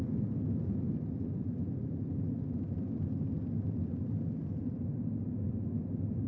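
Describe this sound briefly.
Airbus A320 taking off and climbing, heard from inside the cabin: the jet engines at takeoff thrust give a loud, steady, low rumble.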